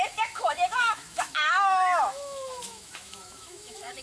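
Young women's voices calling out in quick, excited exclamations, then one loud, long high-pitched cry that falls in pitch about one and a half seconds in.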